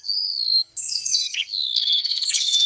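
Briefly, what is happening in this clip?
Bird-lure recording of golden-bellied gerygone and white-eye calls layered with another small songbird: a dense, unbroken run of high, falling and sliding whistles, with bursts of buzzy chattering between them.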